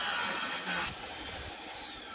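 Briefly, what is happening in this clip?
Diamondback tile saw's diamond blade cutting through a stone ledger tile, a high, even grinding whine.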